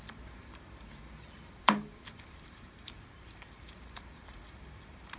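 Hands kneading clear glue-and-borax slime in a plastic tub, with faint sticky clicks and squelches throughout. A single sharp knock comes about two seconds in.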